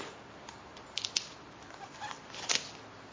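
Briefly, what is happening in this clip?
Cardboard packaging being handled as a keyboard is worked out of its box: scattered light clicks and scrapes.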